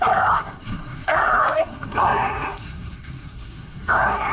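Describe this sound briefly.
Beagles baying in short clusters of calls with pauses between, as the hounds run the trail of the shot rabbit.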